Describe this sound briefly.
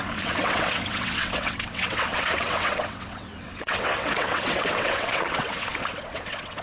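Shallow muddy water splashing and sloshing in irregular bursts as a person wades through a flooded field and works in the water with a bamboo fish basket and bare hands.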